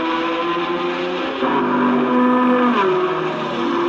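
Racing car engines running at high revs, their pitch gliding down about one and a half seconds in and again about three seconds in, as cars go by.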